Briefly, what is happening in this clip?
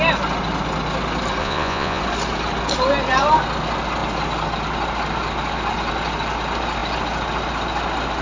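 Crane truck's engine running steadily while its boom crane hoists a boat hull on straps.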